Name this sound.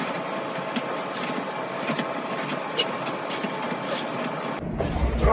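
human exhale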